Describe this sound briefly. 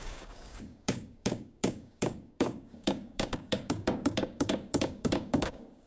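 A hammer nailing wooden planks in place.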